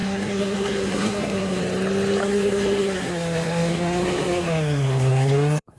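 Komatsu crawler bulldozer's engine running hard as the blade pushes broken concrete slabs, with a steady drone whose pitch sags near the middle and drops lower toward the end. The sound cuts off suddenly.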